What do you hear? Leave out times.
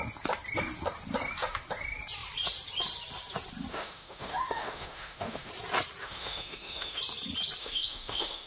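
Rural outdoor ambience: a steady high insect drone under a bird's repeated short calls.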